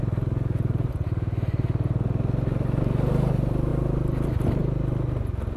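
Motorcycle engine running with a steady pulsing exhaust note as the bike is ridden slowly in a low gear over rough gravel, growing a little louder about halfway through and easing off near the end.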